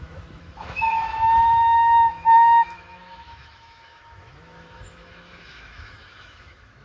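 Steam locomotive whistle giving two blasts on one steady pitch, starting about half a second in: a long blast of about a second and a half, then a short one. A faint low rumble runs underneath.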